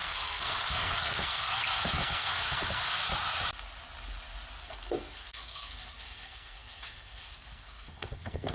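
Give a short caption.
Fish cake strips, onion and scallions sizzling as they stir-fry in oil in a frying pan.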